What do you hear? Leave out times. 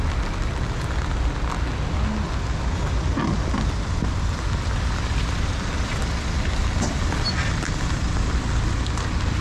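Wind rumbling on the microphone over a steady hiss of light rain, with a few faint clicks and knocks.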